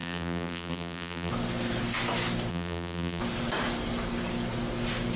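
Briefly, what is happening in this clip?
Pork roast sizzling as it browns in a hot frying pan, with a few short knocks of kitchen utensils.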